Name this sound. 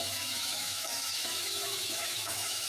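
sizzling oil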